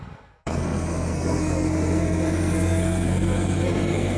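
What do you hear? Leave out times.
A car engine running steadily.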